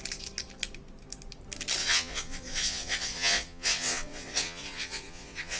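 Foil wrapper of a Pokémon booster pack crinkling and tearing as it is ripped open by hand, in a run of irregular crackles with the sharpest ones about one and a half seconds in and again around the middle.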